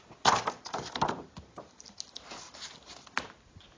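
Glossy magazine pages being turned and handled: a few short bursts of paper rustling, then a single sharp tap a little before the end.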